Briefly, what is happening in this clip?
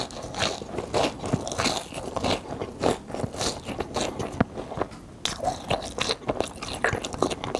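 Close-miked crunching and chewing of crisp fried churros: a continuous run of crisp crackles as the crust is bitten and chewed.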